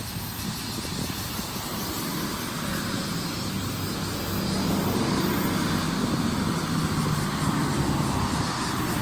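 Cicadas buzzing steadily in a high hiss, under a low rumble that grows louder about halfway through.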